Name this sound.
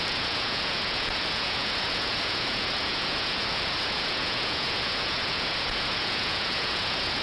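static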